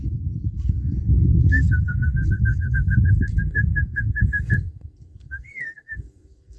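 Wind rumbling on the microphone for about five seconds. Over it comes a quick run of about twenty short whistled notes at one pitch, some six a second for about three seconds, then a single whistle that rises and falls.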